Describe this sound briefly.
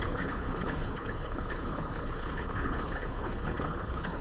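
Off-road 4x4's engine running steadily at low speed as it crawls over a loose rocky track, with scattered knocks and rattles from the vehicle jolting over the rocks.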